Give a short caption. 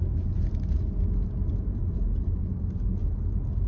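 Car driving through town, heard from inside the cabin: a steady low rumble of engine and tyres.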